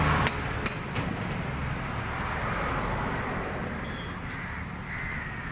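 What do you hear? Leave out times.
Crows cawing repeatedly in the open, over a low background rumble. Several quick clusters of sharp clicks or taps are heard.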